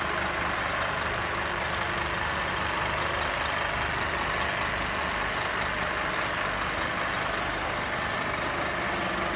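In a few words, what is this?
truck engine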